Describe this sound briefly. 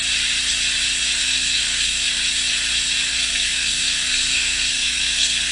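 Pressure washer jet spraying steadily against a boat's surface, blasting off old wrap adhesive, with a steady low hum underneath.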